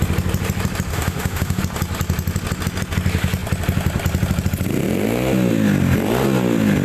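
Honda CS1 four-stroke single in a KTM 85 dirt-bike frame, running through an aftermarket Norifumi muffler. It idles with an even, pulsing beat, then about five seconds in it is blipped about three times, the note rising and dropping back with each rev.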